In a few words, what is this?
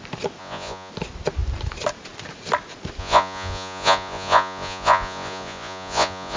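knife carving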